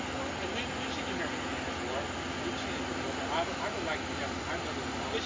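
Steady low drone of towboat diesel engines pushing barges, with faint conversation behind it.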